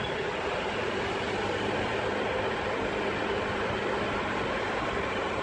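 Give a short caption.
Steady engine and road noise from a moving vehicle travelling along a city street, an even drone with a low engine hum under it.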